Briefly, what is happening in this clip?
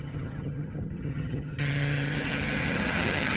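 A low rumble.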